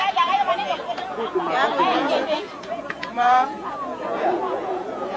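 Several people chattering at once, their voices overlapping, with one voice standing out about three seconds in.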